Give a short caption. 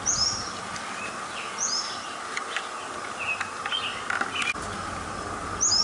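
Songbirds chirping and singing.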